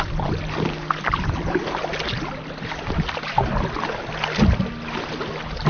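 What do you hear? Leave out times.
Canoe paddle strokes: water splashing and dripping off the blade as it dips and pulls. A low hum comes and goes underneath.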